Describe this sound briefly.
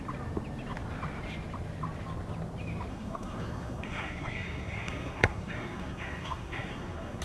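Ducklings peeping over and over in short high calls, with a few sharp clicks standing out above them.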